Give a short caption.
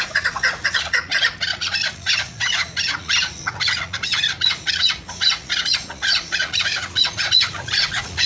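Chukar partridges calling.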